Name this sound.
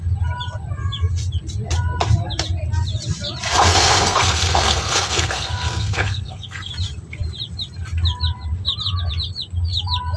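chicken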